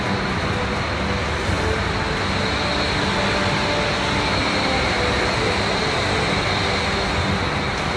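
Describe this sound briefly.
Steady, even rumbling noise with no distinct events, typical of a large hangar's background hum.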